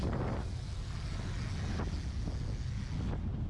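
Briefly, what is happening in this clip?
Yamaha 150 outboard motor running with the boat under way, mixed with wind buffeting the microphone and water rushing in the wake.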